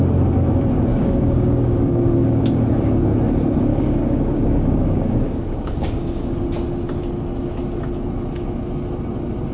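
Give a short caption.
Running sound inside a Mitsubishi Fuso Aero Midi MK bus: its 6M61 diesel engine pulls under load through the manual gears, its note stepping and rising.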